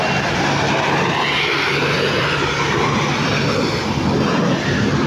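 High-pressure washer jet spraying water over a motorcycle: a steady hiss of spray over the even hum of the washer's pump motor.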